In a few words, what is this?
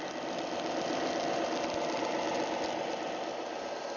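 RC truck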